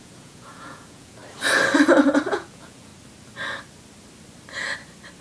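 A person's loud breathy gasp about one and a half seconds in, followed by two short sharp breaths.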